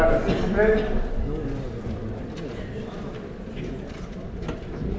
Centre, Ottignies-Louvain-la-Neuve, Belgique - A course of biology
In the very very very huge Socrate auditoire, a course of Biology.